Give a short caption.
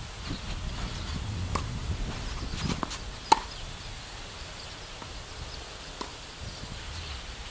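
Tennis ball struck by rackets and bouncing on an artificial-grass court during a rally and serve.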